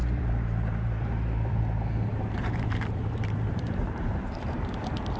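A low, steady engine hum that fades out about two seconds in, over outdoor background noise, with a few light clicks near the middle.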